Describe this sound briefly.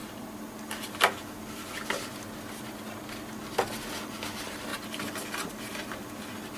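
Hands handling and pressing cardstock and paper pieces.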